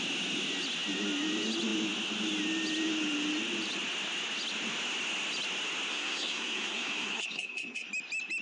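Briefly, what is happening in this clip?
An osprey giving long runs of rapid, high whistled chirps in two bouts.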